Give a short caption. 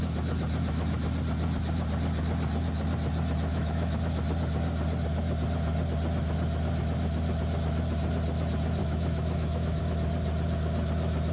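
Robinson R44 Raven II helicopter running on the ground, its Lycoming six-cylinder piston engine and rotor making a loud, steady noise heard from just outside the aircraft.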